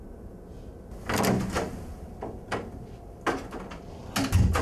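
An office door being opened and shut: a run of clicks and knocks from the handle and latch, ending in a heavier thump near the end as the door closes.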